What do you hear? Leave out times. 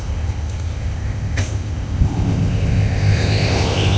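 A motor vehicle passing close by.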